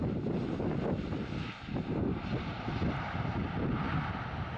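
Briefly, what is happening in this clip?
Boeing 737 jet engines during the landing roll after touchdown: a steady jet roar with a thin steady whine.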